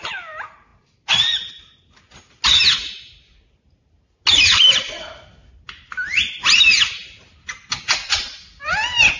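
Rose-ringed parakeet giving a series of short whistled calls, about seven bursts whose pitch swoops up and down, separated by short pauses.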